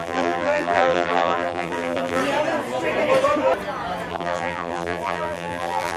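Overlapping chatter of many voices talking at once, with no single voice standing out.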